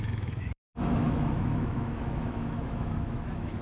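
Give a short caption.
Street traffic noise with motorcycle engines running steadily.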